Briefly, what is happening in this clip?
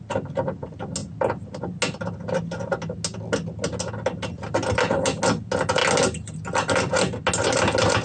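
Lock picking on an Edwards fire alarm panel lock.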